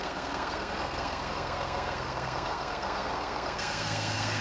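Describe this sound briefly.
John Deere tractor's diesel engine running steadily.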